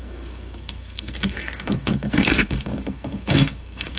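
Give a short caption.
Hands working a corrugated cardboard box being cut apart with a utility knife: scattered taps, knocks and light scraping on the cardboard.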